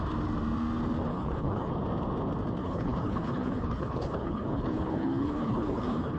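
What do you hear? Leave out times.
Single-cylinder two-stroke engine of a 2017 KTM EXC 300 enduro dirt bike under hard riding, its pitch rising and falling again and again as the throttle is opened and shut.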